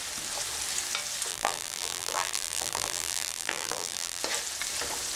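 Chopped red onion and curry leaves sizzling in hot oil in a pan, the onions starting to turn translucent. A utensil stirs and scrapes through them in short strokes roughly every half second to second over the steady sizzle.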